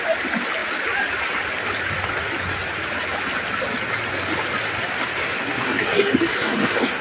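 Fast-flowing floodwater, a steady rushing of water.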